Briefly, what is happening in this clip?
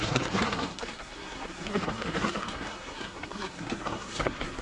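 Full-suspension mountain bike riding down a rocky dirt trail: tyres crunching over dirt and stones and the bike rattling over bumps, with wind rumble on the camera microphone.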